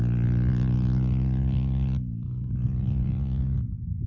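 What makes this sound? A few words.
motorcycle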